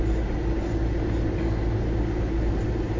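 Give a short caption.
Steady outdoor background hum and low rumble.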